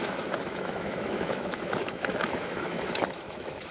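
Mountain bike ridden over a rough trail: steady tyre and wind noise with frequent small knocks and rattles from the bike.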